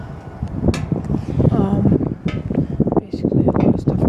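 Voices talking indistinctly, with a few sharp knocks, one about a second in and another past the middle.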